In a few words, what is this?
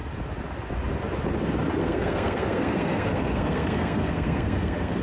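freight train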